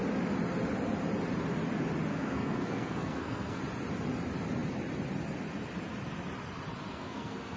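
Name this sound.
freight train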